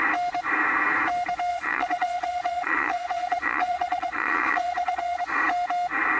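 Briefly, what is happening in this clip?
Receiver audio from a Yaesu FT-897 ham transceiver on the 40-meter band, after the operator has handed over: bursts of band-limited static hiss, and a steady mid-pitched whistling tone that drops out and returns.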